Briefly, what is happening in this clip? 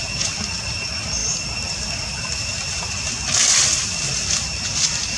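Outdoor ambience.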